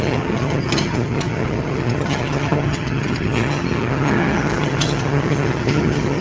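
Restaurant dining-room ambience: a steady low hum under scattered light clinks of bowls and utensils, with faint voices in the background.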